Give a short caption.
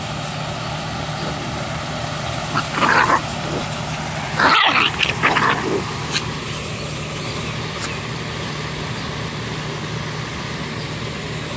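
Dog barking in play.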